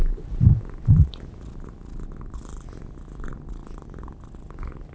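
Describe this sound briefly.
Munchkin kitten purring steadily and contentedly, a low pulsing rumble close to the microphone, with a few louder low bumps along the way.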